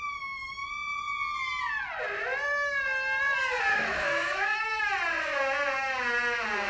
doors screeching, hotel opera, Linz
doors screech free-jazz